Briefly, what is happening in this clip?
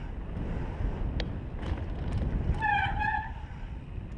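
Downhill mountain bike ridden fast on a dirt forest trail: a steady rush of wind on the helmet microphone with the rumble and rattle of the tyres and bike over the ground.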